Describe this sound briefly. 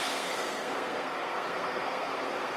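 Loud steady whooshing, fan-like noise beside a stationary Linimo maglev train, which the uploader takes to be the station's blower.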